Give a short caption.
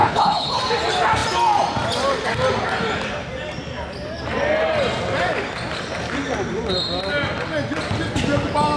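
Basketball game in a large gym: a continuous mix of spectators' and players' voices echoing in the hall, with a basketball being dribbled on a hardwood court and a few short high squeaks.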